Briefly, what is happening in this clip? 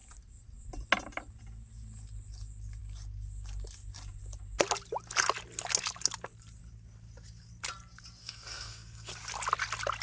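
Cleavers knocking on wooden chopping boards as quail are cut up.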